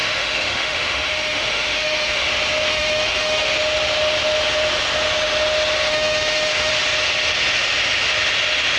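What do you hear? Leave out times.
Kawasaki P-1 maritime patrol aircraft taxiing, its four IHI F7-10 turbofan engines running with a steady whine and a rushing hiss.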